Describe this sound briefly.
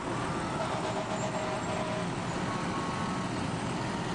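Fire truck engine running as the truck rolls slowly past close by: a loud, steady rumble.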